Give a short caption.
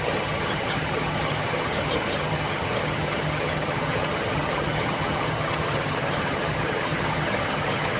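Steady, high-pitched shrilling of an insect chorus in the riverbank trees, unbroken throughout. A faint low drone from the passing towboat's engines lies beneath, and a few sharp clicks come through it.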